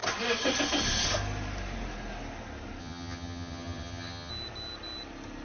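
A Toyota Corolla's four-cylinder engine cranked by the starter for about a second, catching and settling into a steady warm idle around 1000 RPM that holds without stalling while the ECU relearns after a battery disconnect. Four short high beeps sound about four seconds in.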